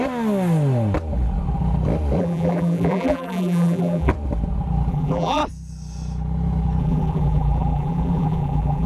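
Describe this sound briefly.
Yamaha MT-09's inline three-cylinder engine, fitted with a full exhaust, idling steadily.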